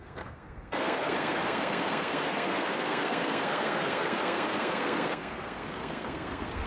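Warnscale Beck, a rocky mountain stream, rushing in white water over boulders. It starts suddenly about half a second in, and about two-thirds of the way through it drops to a softer, gentler flow.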